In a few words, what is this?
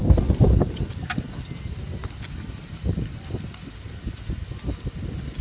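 horse hooves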